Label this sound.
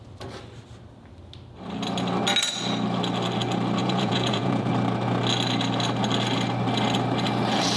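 drill press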